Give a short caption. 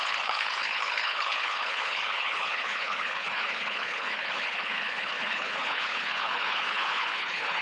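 John Deere 4955 tractor's six-cylinder turbocharged diesel running steadily as the tractor drives slowly around.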